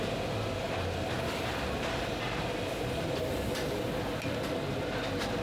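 Food-stall ambience: a steady mechanical hum, with a few sharp metal clinks of a ladle against a large aluminium stock pot in the second half.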